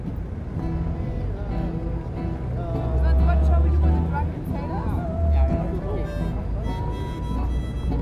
young christians singing in front of berlin main station
young people, obviously christians, sitting in front of berlin main station.
recorded nov 16th, 2008.
Berlin, Germany, 29 April 2009